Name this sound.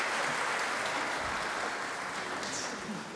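audience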